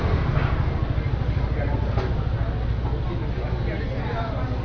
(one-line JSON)
{"title": "Xinxing Rd., Banqiao Dist., New Taipei City - Walking in the traditional market", "date": "2015-07-31 07:11:00", "description": "Walking in the traditional market, Traffic Sound", "latitude": "25.01", "longitude": "121.46", "altitude": "17", "timezone": "Asia/Taipei"}